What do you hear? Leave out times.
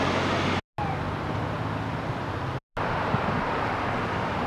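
City street traffic noise with a steady low engine hum.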